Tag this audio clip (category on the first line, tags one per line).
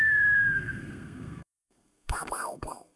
Sound effects > Other
down
Selfmade
fall
falling
falldown